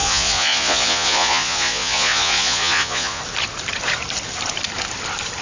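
A pack of German Shepherd dogs milling about and scuffling on grass, a rustling, shuffling noise broken by many short sharp sounds.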